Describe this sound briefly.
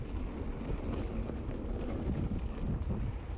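Mountain bike rolling along a dirt trail: steady tyre rumble with frequent small knocks and rattles from the bike, under heavy wind buffeting on the microphone.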